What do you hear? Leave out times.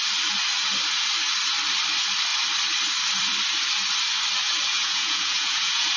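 Spiral tube pipe welding machine running as it forms and seams a steel pipe: a steady hiss.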